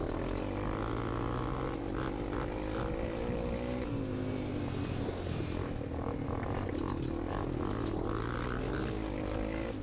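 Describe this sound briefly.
Honda 400EX quad's single-cylinder four-stroke engine running under way on a dirt trail.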